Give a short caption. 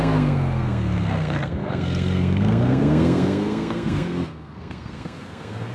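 A car accelerating hard.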